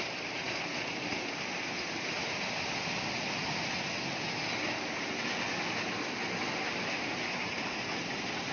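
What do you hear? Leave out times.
Diesel-powered maize thresher running, a steady, dense mechanical noise.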